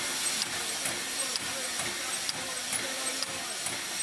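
Steady hiss of escaping steam around the front end of a standing BR Standard Class 7 'Britannia' steam locomotive, with faint voices behind.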